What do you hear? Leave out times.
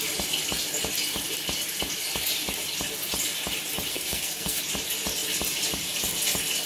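Black iron kadhai heating oil on the stove as mustard oil is poured in.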